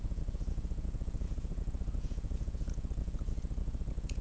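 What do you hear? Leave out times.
A steady low buzzing hum with a fast, even flutter, engine-like in character.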